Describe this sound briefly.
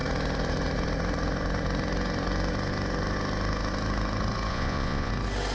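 Small mail-order two-stroke bicycle engine kit, sold as 80cc, running and buzzing with rapid, even firing as the motorized bicycle is ridden.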